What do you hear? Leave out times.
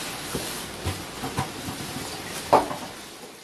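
Plastic protective sheeting rustling and crinkling as it is pulled off a flat-screen TV in its cardboard box.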